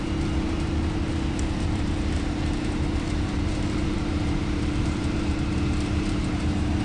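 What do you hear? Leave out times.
Engine drone and road noise of a moving vehicle, heard from on board as it drives along a highway.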